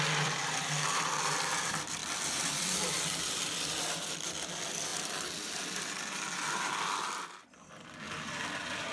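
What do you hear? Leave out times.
N-scale model trains running.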